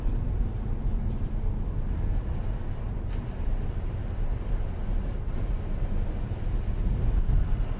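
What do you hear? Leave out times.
Bus engine and road noise heard from inside the cabin of a moving TNSTC bus at highway speed, a steady low drone.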